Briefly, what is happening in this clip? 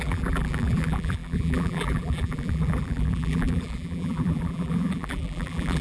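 Whitewater of a river standing wave rushing and splashing right against a GoPro at water level.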